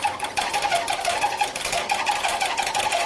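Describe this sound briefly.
End mill in a vertical milling machine cutting a brittle PVC block hard.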